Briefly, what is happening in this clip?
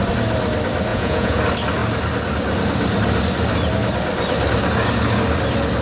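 Drum concrete mixer's engine running steadily while it mixes concrete, with a faint wavering whine coming and going.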